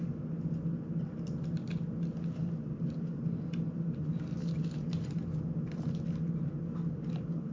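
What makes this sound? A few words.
hand tools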